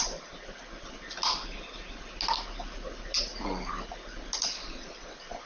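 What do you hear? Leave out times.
Scattered sharp clicks of a computer mouse and keyboard, about seven of them at uneven spacing, some in quick pairs.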